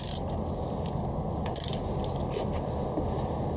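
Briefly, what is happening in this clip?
Click-type torque wrench ratcheting on an ARP cylinder-head nut during the first torque stage (about 54 N·m).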